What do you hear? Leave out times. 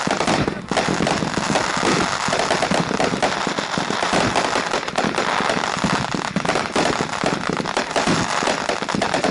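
Aerial fireworks going off.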